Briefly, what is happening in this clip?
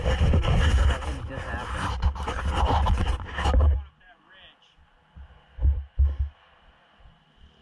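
Irregular low rumbling buffets on the camera microphone, with muffled voices.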